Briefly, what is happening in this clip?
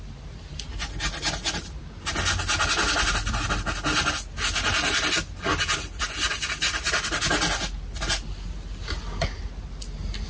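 Paintbrush scrubbing oil paint onto a canvas panel: a faint scratching of quick, repeated strokes.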